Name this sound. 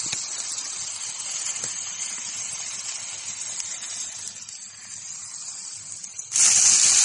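frying food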